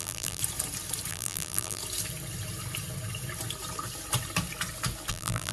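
Kitchen tap running onto a paintbrush and into a stainless steel sink, the water splashing and spattering as fingers work emulsion paint out of the bristles. The splashes get sharper in the second half.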